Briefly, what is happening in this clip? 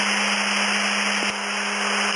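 Police and fire radio scanner hissing with static between transmissions, over a steady hum.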